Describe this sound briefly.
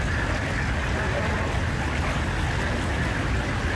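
A small canal boat under way: a steady low rumble from its motor, with water washing along the hull.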